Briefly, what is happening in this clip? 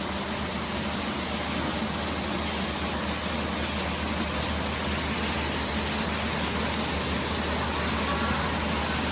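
Automatic carpet washing machine running.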